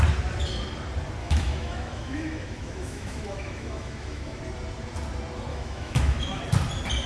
volleyball players in the CAU sporthall
Kiel, Germany, October 2009